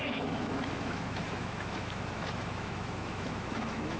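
A short, distant human shout just after the start, then faint scattered clicks and knocks over a steady low hum.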